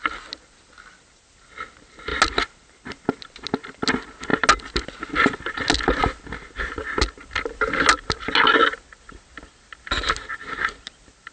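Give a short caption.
Close scraping and rubbing against the microphone of a small handheld camera, with scattered sharp clicks.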